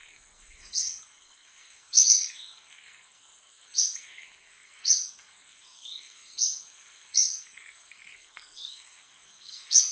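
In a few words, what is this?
bird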